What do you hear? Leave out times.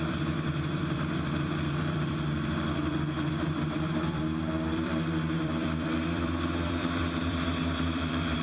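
TBS Discovery quadcopter's brushless motors and propellers whining steadily, heard close up from its onboard camera. The pitch rises and falls a little as the throttle changes. The quad is flying on a propeller the owner calls dodgy.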